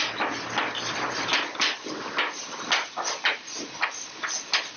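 Chalk tapping and scraping on a blackboard as characters are written: a fast, irregular run of sharp taps, several a second, with short scratchy strokes between.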